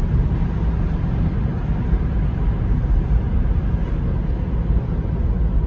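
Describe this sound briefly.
Steady low tyre and road rumble inside a Tesla electric car's cabin while it drives.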